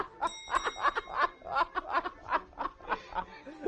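A man laughing hard in a quick run of breathy ha-ha-ha pulses that fade towards the end. A short bell-like ding sounds about half a second in.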